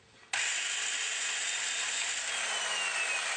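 Valve seat grinder driving a 45-degree stone against a cast-iron valve seat, switched on about half a second in and running steadily with a gritty grinding hiss. A thin whine falls in pitch in the second half as the stone is pressed lightly to widen and even up the seat.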